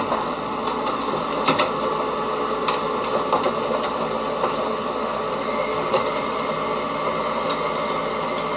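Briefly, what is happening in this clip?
Samsung CLP-325W colour laser printer's motors and gears running steadily.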